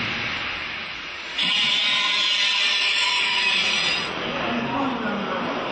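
Construction-site ambience with distant voices; about one and a half seconds in, a power tool starts with a high whine and runs for about two and a half seconds before stopping.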